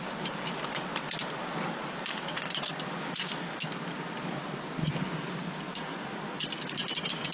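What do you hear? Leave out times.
Metal climbing gear (carabiners and protection racked on a harness) clinking and jingling in scattered short bursts as the climber moves, with a few dull bumps.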